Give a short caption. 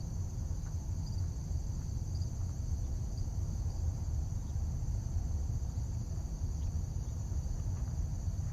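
Steady high-pitched drone of a rainforest insect chorus.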